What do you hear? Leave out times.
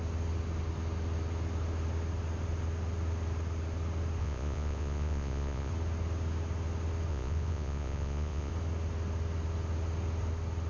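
Cessna 172's piston engine and propeller running steadily in level flight, heard inside the cabin: a deep, even hum with a constant hiss over it.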